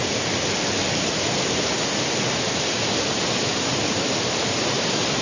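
Waterfall cascading down a rock face: a steady rush of falling water.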